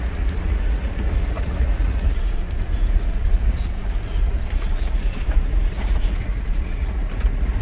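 A vehicle driving on an unpaved road, heard from inside the cab: a steady low rumble of engine and road noise.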